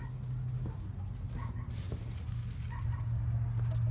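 Chickens giving a few short, soft calls over a steady low hum, with a rustle in the hay about two seconds in and a sharp click near the end.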